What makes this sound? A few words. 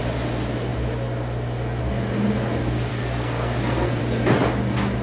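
dishes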